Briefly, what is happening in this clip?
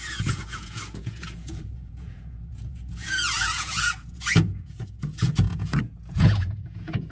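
A plastic refrigerator evaporator fan housing being handled and pushed into place against the freezer's plastic liner: a series of sharp knocks and clicks.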